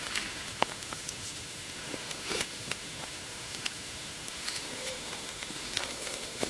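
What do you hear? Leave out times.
Campfire crackling: irregular sharp snaps and pops of burning wood.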